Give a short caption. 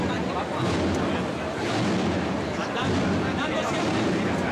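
Street crowd chatter from many voices over a steady low rumble.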